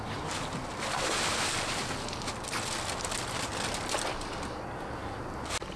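Raw tripe being lifted and pressed in a plastic basin of water, with wet squelching and sloshing, loudest a little over a second in.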